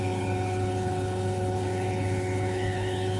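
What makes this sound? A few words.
tanpura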